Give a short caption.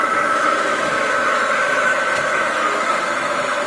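Model trains running with a steady hum.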